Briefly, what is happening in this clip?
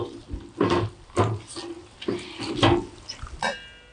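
A silicone spatula stirring and scraping a thick, sticky nut-and-syrup mixture in a pot, making repeated wet squelching scrapes and clicks.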